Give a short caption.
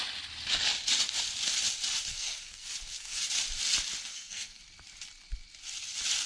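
Footsteps crunching and rustling through deep dry fallen leaves in uneven bursts.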